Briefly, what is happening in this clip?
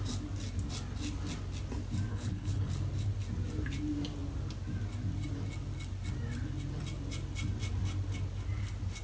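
Double-edge safety razor (Yaqi) scraping through day-old stubble around the lips in runs of quick, short strokes with brief pauses, over a steady low hum.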